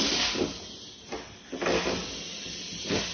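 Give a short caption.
Water spraying from a float valve's inlet into a plastic water tank, a steady hiss as the tank fills with the valve open.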